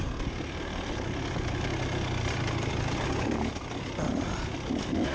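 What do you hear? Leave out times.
KTM dirt bike engine heard on board, revving up and dropping back again and again as it is ridden hard over rough dirt trail, with knocks and rattles from the bike over the bumps.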